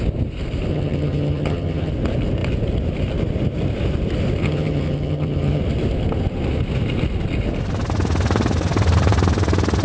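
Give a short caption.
Wind rumbling and buffeting across the microphone of a point-of-view camera on a skier's fast downhill run. It is a loud, steady rush with a few brief gusts and dips.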